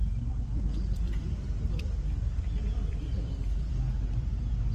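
Steady low outdoor rumble with a few faint, short high chirps and clicks scattered through it.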